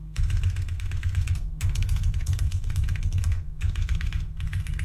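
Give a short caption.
Fast continuous typing on a Ciel60 custom 60% mechanical keyboard with broken-in, lubed Hyperglide Cherry MX Brown tactile switches on a polycarbonate plate, PBT keycaps and no foam.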